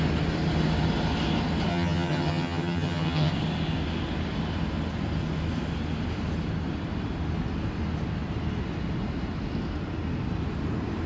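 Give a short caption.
Boeing 737-800 freighter's CFM56-7B jet engines at takeoff thrust as it climbs away: a steady jet rumble with a low hum that slowly fades.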